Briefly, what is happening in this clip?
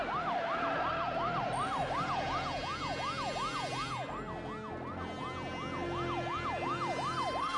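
Police car siren.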